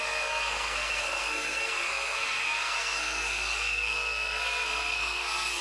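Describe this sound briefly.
Ryobi circular saw ripping a long wooden board lengthwise to width, a loud steady high whine of the blade in the cut.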